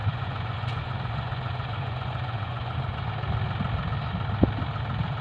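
Diesel engines of two John Deere tractors hitched in tandem to a loaded sugarcane trolley, running steadily. A single sharp click sounds about four and a half seconds in.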